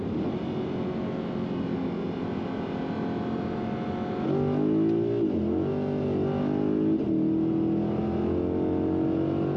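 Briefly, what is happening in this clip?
Chevrolet C8 Corvette's LT2 V8 with ported heads and an aftermarket cam, heard from inside the cabin.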